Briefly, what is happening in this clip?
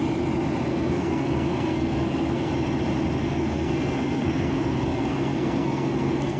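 Hino 500 tronton truck's diesel engine running steadily and loud under heavy load, as the loaded truck struggles to make a steep climb.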